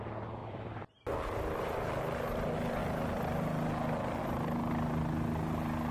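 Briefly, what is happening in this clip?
Full-size helicopters running, rotors and turbine engines: one helicopter flying.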